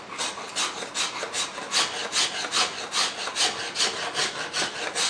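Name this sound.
wood carving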